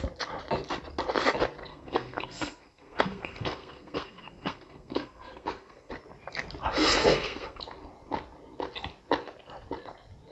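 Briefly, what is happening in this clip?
Close-miked eating sounds of a person chewing and biting pork and rice eaten by hand, with many small mouth clicks.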